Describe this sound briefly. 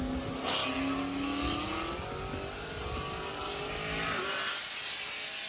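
Supercharged Chevrolet Camaro ZL1 and the camera car accelerating hard side by side on a highway, engine note climbing through the revs over heavy wind and road noise.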